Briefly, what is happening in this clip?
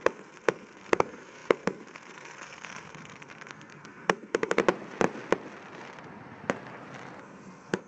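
Aerial fireworks display.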